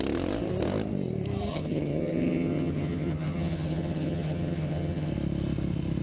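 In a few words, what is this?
motocross bike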